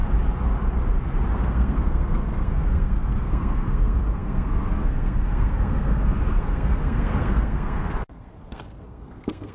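Steady road and engine rumble heard inside a Nissan car's cabin while driving in city traffic. It cuts off suddenly near the end, leaving quieter clicks and rattles of a mountain bike rolling over stone paving.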